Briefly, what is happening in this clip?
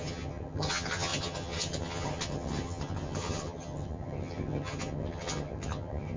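Plastic candy wrappers crinkling as they are handled, a run of small irregular crackles with a few soft low bumps.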